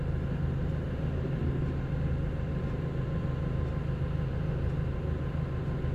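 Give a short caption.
Doosan 4.5-tonne forklift engine idling steadily, heard from inside the operator's cab, with a few faint clicks.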